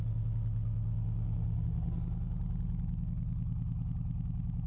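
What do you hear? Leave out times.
Subaru GC8's freshly rebuilt flat-four boxer engine running steadily at idle on its first start after the rebuild.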